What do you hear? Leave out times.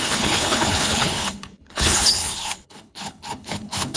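Craftsman power drill boring 5/16-inch holes through a wooden workbench top over pilot holes, running in several bursts with stops and restarts.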